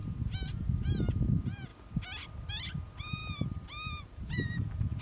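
Coyotes yipping: a string of short, arching yips, about two a second, some drawn out a little longer midway, over low wind rumble on the microphone.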